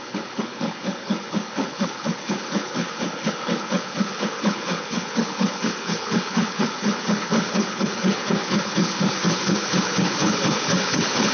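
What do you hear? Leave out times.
GWR Large Prairie 2-6-2 tank steam locomotive 4141 working a train.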